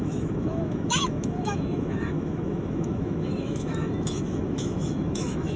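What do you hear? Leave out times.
Airliner cabin noise in flight, a steady low rush throughout.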